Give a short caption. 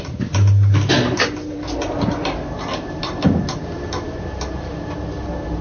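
Original TITAN passenger elevator running: a steady hum with a faint high whine that drops out and returns, broken by many clicks, knocks and clatters from the car and its doors.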